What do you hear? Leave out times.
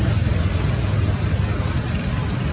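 Motor traffic: a steady background hum.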